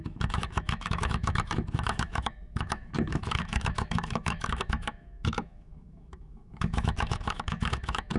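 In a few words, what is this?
clicking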